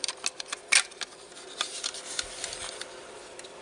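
Light clicks and taps of hard plastic as the body of a plastic AMT 1955 Chevy Bel Air model kit is handled and fitted down onto its chassis, with a sharper click about a second in.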